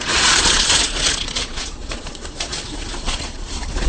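Clear plastic packaging crinkling as it is opened and a fabric drawstring bag is pulled out of it; the crinkling is loudest in the first second or so, then goes on as softer rustling.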